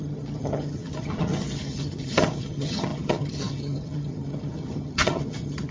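Athletic tape being pulled off the roll and torn while an ankle is wrapped: a few short, sharp tearing sounds, the clearest about two and four and a half seconds in, with softer handling rustles between.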